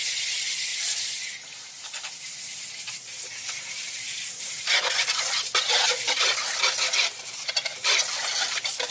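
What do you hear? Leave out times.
Garden hose jet hissing as it sprays water inside an air-conditioner condensing unit, rinsing the compressor and coil.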